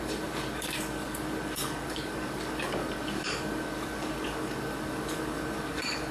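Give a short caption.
Metal chopsticks and spoons clinking against ceramic bowls and plates in scattered, irregular clinks.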